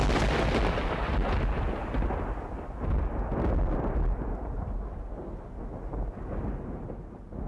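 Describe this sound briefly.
Thunder rolling after lightning strikes.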